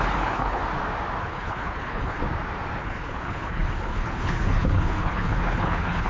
Temse, Belgium - Op Adem
A soundwalk by Jelle Van Nuffel from downtown Temse to Wildfordkaai Temse (Belgium)